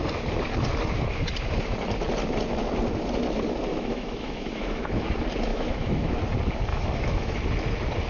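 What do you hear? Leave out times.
Wind buffeting the microphone of a riding mountain bike, over the rush of tyres on a wet, muddy trail and the rattle of the hardtail frame and drivetrain over rough ground.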